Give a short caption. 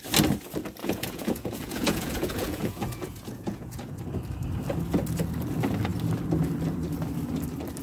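Domestic pigeons cooing. A few sudden wing flaps break in.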